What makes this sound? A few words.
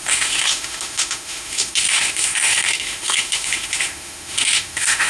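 fishing tackle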